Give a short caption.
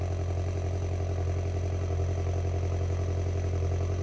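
BMW F10 M5's twin-turbo 4.4-litre V8 cranking and catching on a cold start, its idle flaring high and settling to a steady fast idle at the tailpipes.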